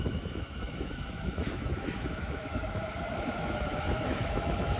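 Tobu 50050-series electric train pulling out of a subway platform and picking up speed: a steady rumble of wheels on rail, with a traction-motor whine coming in about halfway through.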